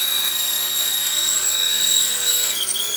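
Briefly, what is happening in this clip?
A 12-volt car air pump's electric motor inflating a pool float with a loud whine.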